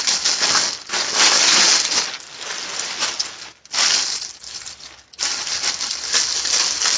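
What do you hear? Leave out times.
Plastic packaging crinkling and rustling in irregular bursts, with short pauses, as a shipping package is opened and a dress is drawn out of its clear plastic bag.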